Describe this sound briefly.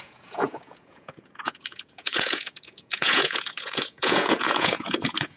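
Foil trading-card pack wrappers being torn open and crinkled by hand, in a string of short irregular rustling bursts with brief pauses between them.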